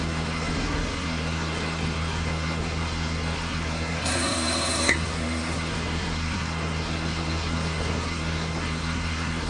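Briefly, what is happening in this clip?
Single-engine light aircraft's piston engine and fixed-pitch propeller droning steadily in flight, heard inside the cockpit.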